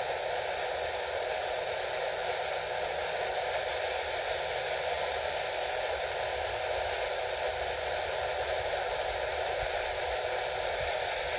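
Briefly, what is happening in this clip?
Radio receiver putting out a steady hiss of static, with a low hum underneath.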